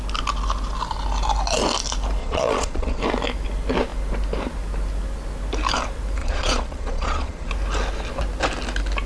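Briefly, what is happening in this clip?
Close-miked crunching and chewing of potato chips in the mouth.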